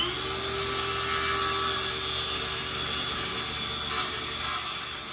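Circular saw starting with a quick rising whine, then running steadily as it cuts through the wooden jamb of a pre-hung door, trimming half an inch off its bottom.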